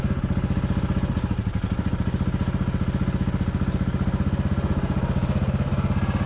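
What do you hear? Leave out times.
Dirt bike engine running at low revs while the bike crawls over rocky trail.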